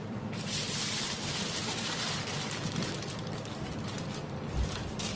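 Aluminium foil crinkling and rustling as grilled sturgeon pieces are pushed off a metal skewer onto it, loudest for a couple of seconds about half a second in and again near the end, over a faint steady hum.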